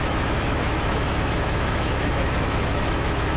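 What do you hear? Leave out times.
Boom truck's engine running steadily with a low, even rumble.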